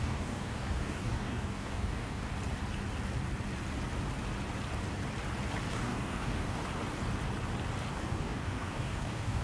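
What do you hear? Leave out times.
Seawater rushing and churning through a lagoon's inlet channel as the tide comes in, a steady rush of water.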